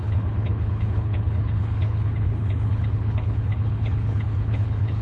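Steady low hum of a vehicle driving on a rain-wet road, heard from inside the cabin, with the indicator relay ticking evenly about three times a second.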